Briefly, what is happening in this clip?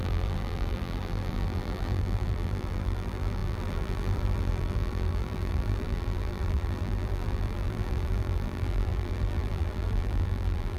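1937 Terraplane pickup's engine running steadily at road speed, heard from inside the cab, with a heavy low rumble of road and wind noise.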